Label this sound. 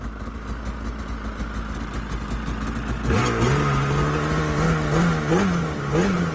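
snowmobile engine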